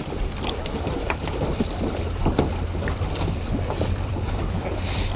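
Steady low wind rumble on the microphone, with a few faint knocks.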